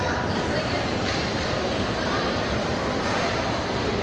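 Steady shopping-mall ambience heard while riding an escalator: an even rushing drone with background voices mixed in.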